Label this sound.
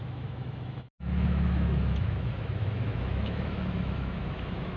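car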